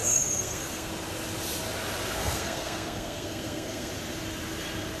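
DMG MORI NTX2000 CNC turn-mill running: a steady mechanical hum with a faint steady tone, a brief high whine near the start and a short knock about two and a half seconds in.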